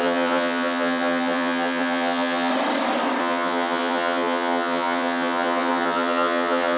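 A steady, even whirring noise with no clear rhythm.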